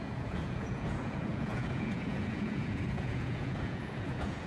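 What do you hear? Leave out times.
Long freight train of loaded open box wagons rolling past along a station platform.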